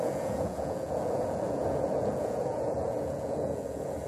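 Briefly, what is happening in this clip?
A vehicle's engine and road noise, steady throughout, with the engine's pitch rising and falling several times as it speeds up and slows.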